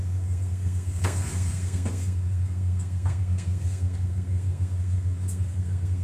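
Steady low drone of an idling truck engine, unchanging throughout, with a few faint brief voices and knocks about one and a half and three and a half seconds in.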